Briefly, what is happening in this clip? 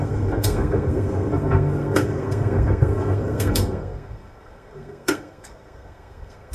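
Huwa Deluxe 65 washing machine turning its drum in the wash cycle.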